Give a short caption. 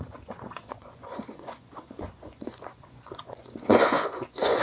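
Chewing and biting with many small wet clicks and crunches, from eating sauced fried chicken and noodles.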